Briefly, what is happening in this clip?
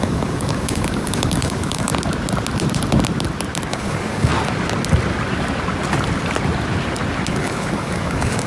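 Small campfire crackling.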